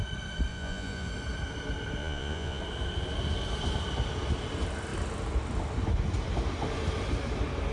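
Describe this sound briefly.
Siemens Nexas electric suburban train pulling away from a platform: a high motor whine that rises as it accelerates, over wheel rumble that builds as the carriages pass.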